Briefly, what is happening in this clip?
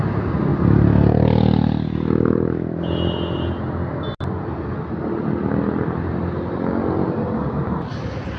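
Road traffic of cars and motorcycles with a Pandawa 87 intercity bus passing close.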